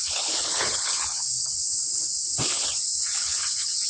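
Steady high-pitched insect drone, with dry straw and dead leaves rustling and crackling as they are trodden and handled, including one sharp snap about two and a half seconds in.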